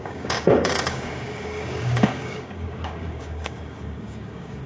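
Cloth rustling as a bulky garment is gathered and turned at a sewing machine, with a few sharp clicks, the loudest about two-thirds of a second in and another about two seconds in.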